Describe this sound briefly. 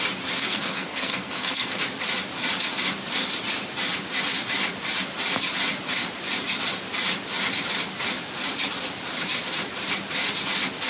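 Floppy disk drives' head stepper motors clicking rapidly and unevenly under Arduino control, starting suddenly, with a faint low hum underneath.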